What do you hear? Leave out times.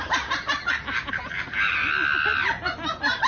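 A person laughing in short, rapid snickers.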